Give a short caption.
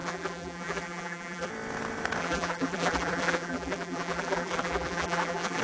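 Honda VFR V4 motorcycle engine pulling through a run of bends.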